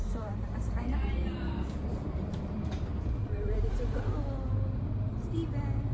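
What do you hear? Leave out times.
Steady low rumble of a city bus's engine and running gear heard from inside the moving bus, with voices talking over it.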